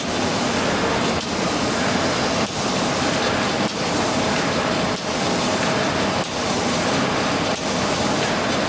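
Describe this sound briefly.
OPP laminating machine with a chain knife cutter running at production speed.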